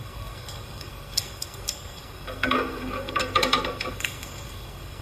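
A 90-degree pipe elbow being threaded by hand into the bottom of the lubricator's mounting bracket: light metallic clicks and ticks of the fitting against the bracket, a few at first, then a busier cluster in the middle, over a steady room hum.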